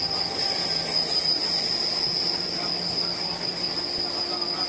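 Running noise of a train as it passes close alongside a line of covered freight wagons on the adjacent track, with a steady high-pitched metallic wheel squeal over the rumble.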